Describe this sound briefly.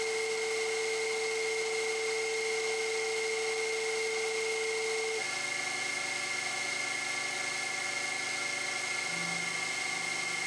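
Sherline CNC mill machining a Delrin rod on its rotary axis: the spindle drives a small end mill through the plastic while the axis motors run.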